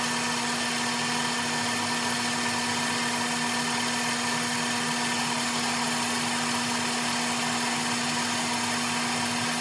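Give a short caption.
Metal lathe running with a steady whine while turning an aluminium bar, the pitch raised by double-speed playback.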